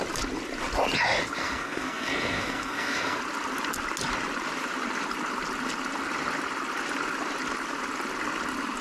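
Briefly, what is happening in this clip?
A small beaver stream trickling and gurgling steadily, with a few short knocks and splashes as wooden stakes are handled in the water.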